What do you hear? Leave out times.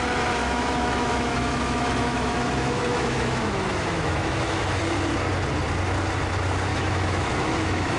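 Crawler bulldozer diesel engines running hard under load while a dozer works to push a mud-bogged bulldozer free.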